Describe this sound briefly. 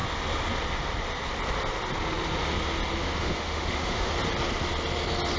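Motorcycle riding at speed in traffic.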